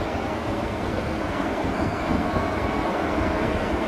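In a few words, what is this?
jet engine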